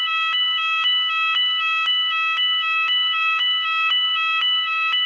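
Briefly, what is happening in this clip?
Fire alarm going off.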